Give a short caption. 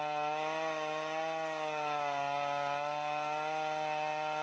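Stihl MS 070 two-stroke chainsaw running at steady high revs while cutting into a large red sengon log.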